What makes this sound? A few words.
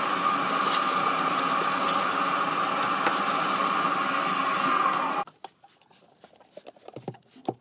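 vacuum cleaner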